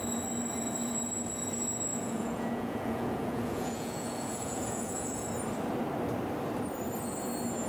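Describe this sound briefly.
700 Series Shinkansen train standing at the platform with its onboard equipment running. A steady hum and hiss, with faint high-pitched whines coming and going.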